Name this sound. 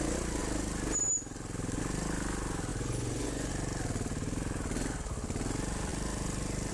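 motorcycle engine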